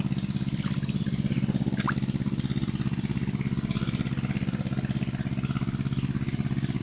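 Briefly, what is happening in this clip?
A small engine running steadily at constant speed, with a fast, even beat.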